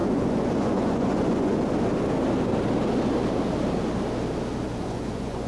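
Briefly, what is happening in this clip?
Ocean surf.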